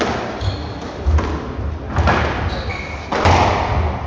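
Squash rally: a squash ball struck hard by the rackets and smacking off the court walls, about four sharp echoing hits a little over a second apart, the loudest near the end. A few brief squeaks of the players' shoes on the wooden court floor come between the hits.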